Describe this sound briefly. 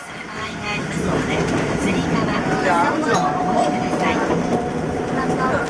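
Keifuku Randen Mobo 600 tram car running on its track.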